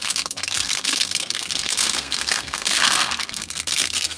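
A thin plastic parts bag crinkling as it is slit open with a utility knife and emptied, with small plastic LEGO bricks and plates clattering out onto the table. Dense crackling with many sharp clicks throughout, busiest about two and a half seconds in.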